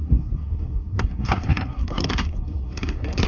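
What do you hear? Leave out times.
Steady low rumble of wind on the microphone and water against a small fishing boat.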